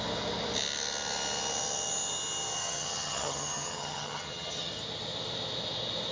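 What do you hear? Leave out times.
Table saw running with a high whine and ripping a cedar board lengthwise.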